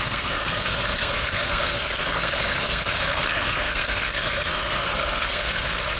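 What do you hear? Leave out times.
Small woodland stream trickling steadily, with a faint steady high whine and a series of faint, evenly spaced high peeps.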